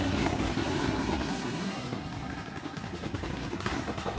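Fireworks display: a rapid barrage of aerial shells bursting, many bangs a second in a dense run, slightly softer around the middle.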